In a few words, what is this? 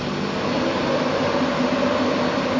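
machine hum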